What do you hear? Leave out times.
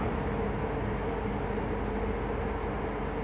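MTR M-train electric multiple unit running into an underground metro station and braking to a stop, a steady rumble with a held mid-pitched tone throughout.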